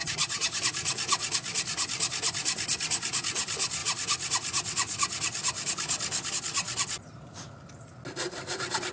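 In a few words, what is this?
saw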